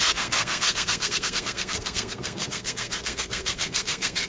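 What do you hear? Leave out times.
Toothbrush bristles scrubbing the foamy fabric of a vehicle armrest in rapid, even back-and-forth strokes, working dirt out of the upholstery with cleaner.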